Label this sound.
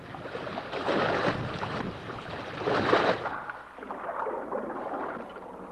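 boat wake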